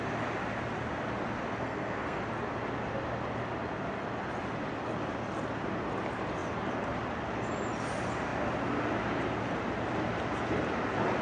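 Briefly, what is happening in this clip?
Steady road traffic noise on a busy city street: a continuous rumble and hiss of passing cars and buses.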